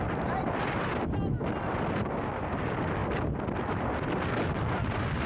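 Strong wind buffeting the microphone, a loud, steady wind noise with no break.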